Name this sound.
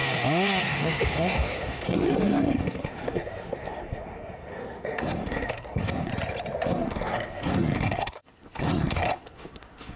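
chainsaw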